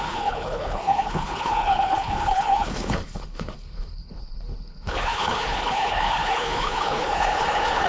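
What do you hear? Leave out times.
Traxxas TRX4 RC crawler's electric motor and geared drivetrain whining as it drives, the pitch wavering with the throttle.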